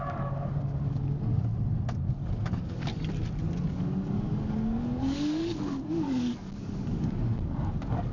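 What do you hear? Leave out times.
Nissan R34 Skyline GT-T's turbocharged straight-six heard from inside the cabin under hard autocross driving, its note rising and falling with throttle and gear changes.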